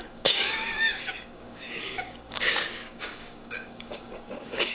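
A girl's stifled laughter in a few short breathy bursts, the first with a high squeal about half a second in.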